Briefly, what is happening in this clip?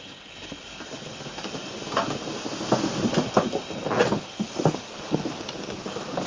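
Handling noise from a handheld camera: scattered light knocks and rustles.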